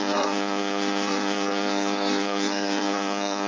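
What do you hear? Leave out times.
Steady electrical hum with many evenly spaced overtones, giving it a buzzy edge. It is a low, constant background with no speech.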